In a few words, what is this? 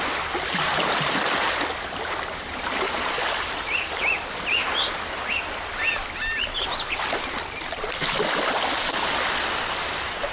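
ocean waves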